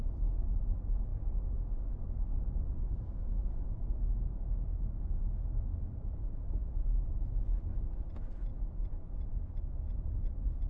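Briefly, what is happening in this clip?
Cabin noise of a 2022 Nissan Frontier Pro-4X driving at road speed: a steady low rumble of road and engine.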